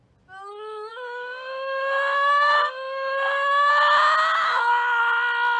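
A high-pitched voice holding one long wail for about six seconds, rising slowly in pitch with a few small catches in the note.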